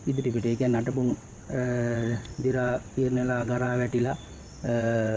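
A steady, high-pitched drone of insects runs unbroken under a man talking in short phrases.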